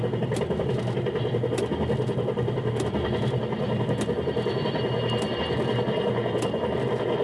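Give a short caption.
Bafco helicopter kiddie ride running: its motor and drive mechanism give off a steady mechanical drone.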